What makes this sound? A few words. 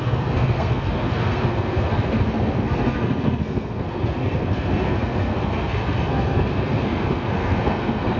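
train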